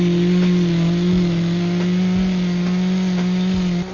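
Two-stroke Echo carving chainsaw held at high throttle, cutting into the wood, one steady high engine note. Just before the end the throttle eases off and the engine note drops.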